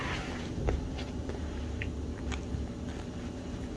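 A cat scuffling with a hand on a leather chair seat: soft rustling of fur and leather with a few small sharp clicks, the loudest about a second in.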